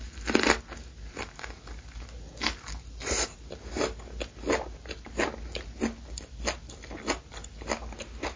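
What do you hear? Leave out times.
Close-miked biting and chewing of rice-free gimbap: seaweed wrapped around egg, raw cucumber, carrot and pickled radish, giving a steady run of crisp crunches.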